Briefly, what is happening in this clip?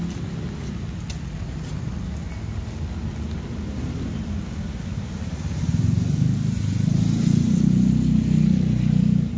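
Street traffic rumbling steadily.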